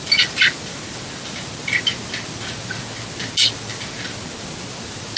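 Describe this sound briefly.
Irregular sharp clicks and taps, about a dozen, some in quick pairs, from an African grey parrot working a small plastic toy tool with its beak.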